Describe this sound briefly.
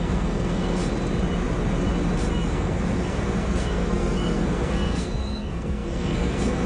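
Tractor-trailer's diesel engine running steadily as the truck maneuvers.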